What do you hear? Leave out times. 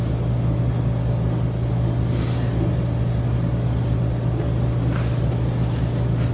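Steady low hum with a few faint scratches and taps of a pen writing on paper.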